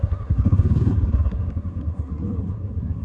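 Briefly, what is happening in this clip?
Motorcycle engine idling just after being started, a steady rapid pulsing beat.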